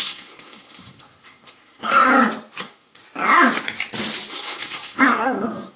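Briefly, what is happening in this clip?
Yorkshire terrier, a 4 lb toy dog, growling and yapping in a feisty play fit.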